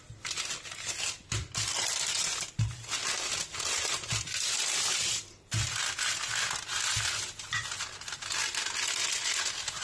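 Baking paper crinkling and rustling in long rolls as a wooden rolling pin is pushed back and forth over dough between two sheets, with a few dull knocks of the pin.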